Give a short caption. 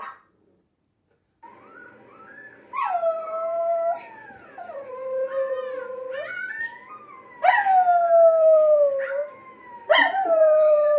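Dogs howling: a dog video on a television and a small white dog howling along with it, in overlapping long howls that start high and slide down in pitch.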